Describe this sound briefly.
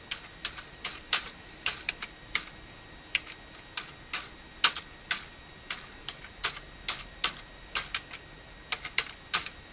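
Typing on a computer keyboard.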